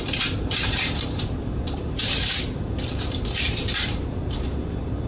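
Hands pressing balls of bun dough flat on a parchment-lined metal baking sheet: a few short, irregular rustles and taps of paper and pan, the longest about two seconds in.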